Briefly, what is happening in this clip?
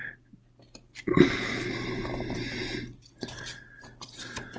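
Cardboard trading cards being slid and shuffled by hand.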